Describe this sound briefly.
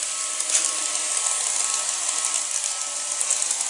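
KATO N-gauge model electric trains running along the track: a steady thin motor whine with a constant rattle of small clicks from the wheels over the rail joints.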